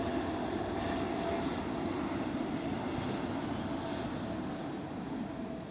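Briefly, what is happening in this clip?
Jet engine noise from a Cargolux Boeing 747 freighter moving along the runway: a steady, loud roar with a whining tone.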